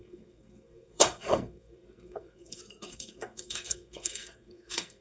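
Glass bowls being handled on a kitchen counter: a sharp knock about a second in, then a run of short scrapes and clatters.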